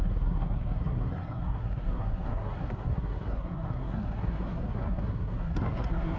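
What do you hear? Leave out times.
Small motor scooter engine running steadily while the scooter is ridden.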